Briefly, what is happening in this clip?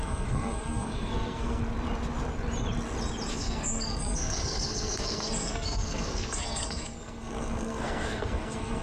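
Wind rumbling over the microphone of a bicycle moving along an open road, with a faint steady hum underneath.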